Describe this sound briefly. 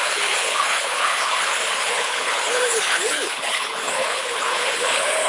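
Radio-controlled scale crawler truck driven at full throttle through the mud pit: its electric drivetrain gives a loud, steady hiss with a wavering high whine.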